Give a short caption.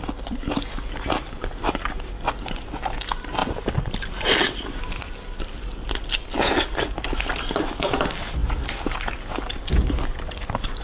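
Close-miked eating of shellfish in broth: shells crackling as they are pulled apart by hand, with biting, crunching and chewing in many short clicks.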